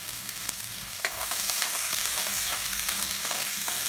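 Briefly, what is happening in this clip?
Chopped onion sizzling in hot oil in a kadai, stirred with a steel ladle that clicks and scrapes against the pan.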